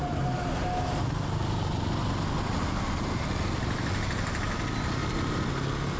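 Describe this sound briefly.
Motorcycle engine running steadily under way, with road and wind noise.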